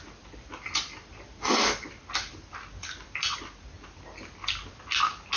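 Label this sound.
chewing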